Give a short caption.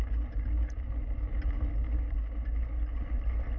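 Mountain bike rolling fast along a dirt-and-gravel track, a steady deep rumble of wind and tyre noise on a handlebar-mounted action camera, with scattered small clicks and rattles from the bike.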